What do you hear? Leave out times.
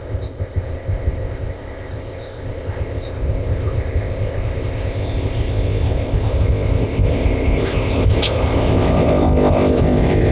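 Diesel-hauled cattle train passing through a station.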